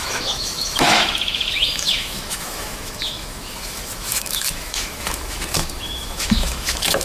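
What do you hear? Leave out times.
A kitchen knife cutting up a raw rabbit on a wooden cutting board: irregular knocks and taps of the blade against the board as it cuts through the carcass, a few of them sharper and louder.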